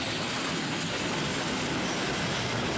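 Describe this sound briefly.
Industrial saddle-tank steam locomotive passing slowly with a freight train.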